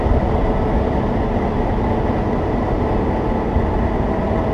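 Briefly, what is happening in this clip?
Recording of real diesel locomotives running, a steady engine rumble with several held tones.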